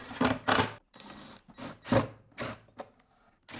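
Wooden Langstroth hive box parts scraping and knocking as the box is handled and put together: a string of short, noisy bursts, the loudest about half a second, one second and one and a half seconds in.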